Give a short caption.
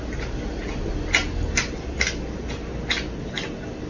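A person chewing tteokbokki rice cakes and gimbap, with irregular sharp clicks from the mouth and the wooden chopsticks.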